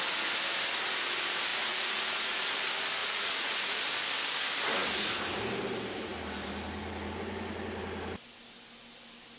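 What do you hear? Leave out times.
Twin-turbocharged Ford 428 Windsor V8 on an engine dyno at full throttle under load.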